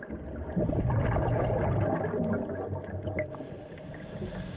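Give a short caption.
Scuba diver breathing through a regulator underwater.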